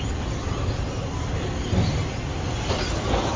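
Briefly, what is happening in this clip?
Electric RC stadium trucks running on the track.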